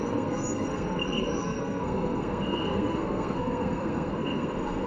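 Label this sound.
diesel locomotive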